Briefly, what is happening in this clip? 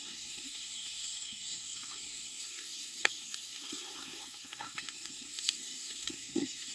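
Underwater sound picked up by a submerged camera over a coral reef.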